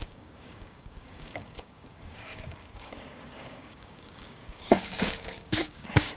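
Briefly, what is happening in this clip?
Charred outer leaves of an ember-roasted red cabbage crackling faintly as they are peeled off.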